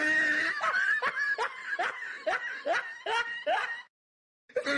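Laughter: a loud run of short, repeated 'ha' bursts, each falling in pitch, about two or three a second. It cuts off abruptly about four seconds in and starts again near the end.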